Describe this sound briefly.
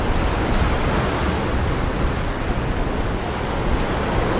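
Ocean surf washing up the beach: a steady rushing of foaming water, with a low rumble underneath.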